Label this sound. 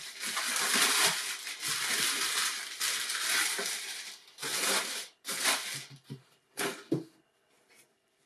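packing paper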